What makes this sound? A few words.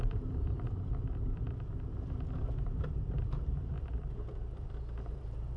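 car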